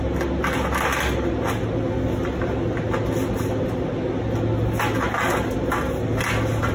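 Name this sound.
chain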